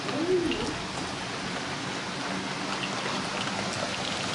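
Heavy thunderstorm rain pouring down steadily, a dense hiss with scattered drop ticks. A brief pitched sound rises and falls in the first second.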